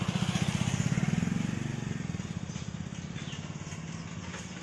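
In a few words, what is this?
vehicle engine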